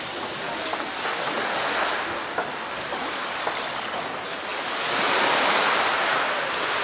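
Sea waves washing in, an even rushing that swells louder for a wave about four and a half seconds in, then eases.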